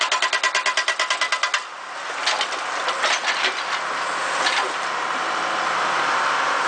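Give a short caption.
Case 888 excavator's hydraulic hammer breaking stone in several bursts of rapid blows.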